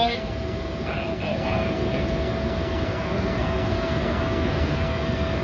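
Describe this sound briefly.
Steady road and wind noise from a motorcycle riding at a constant speed, with wind rushing over the microphone and the engine running underneath.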